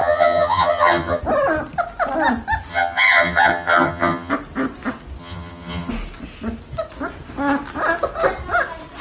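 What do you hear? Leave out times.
A litter of three-week-old basset hound puppies calling over one another in high, squeaky, pitch-bending cries. The calls come in two loud bouts.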